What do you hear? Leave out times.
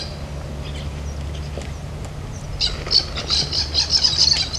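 Birds chirping and squawking.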